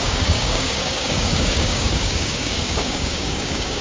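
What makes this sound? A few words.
stream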